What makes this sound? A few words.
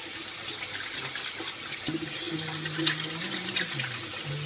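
frying oil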